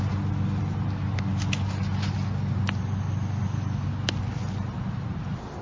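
A steady low engine hum that fades out near the end, with a handful of sharp clicks and crackles from gloved hands digging through loose potting soil on plastic sheeting.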